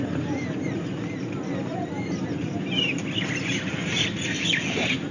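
Birds chirping, a short call repeated about every half second with a sharper call about three seconds in, over a steady low outdoor background noise.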